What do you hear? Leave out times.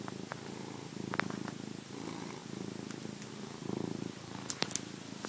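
Domestic cat purring right against the microphone.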